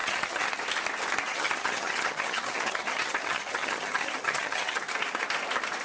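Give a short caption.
Theatre audience applauding.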